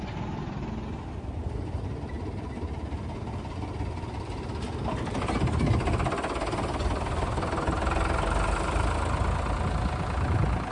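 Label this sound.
tractor engine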